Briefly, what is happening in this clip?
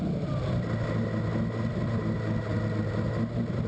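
1964 Evinrude Starflite two-stroke outboard motor running steadily with its lower unit in a test barrel of water.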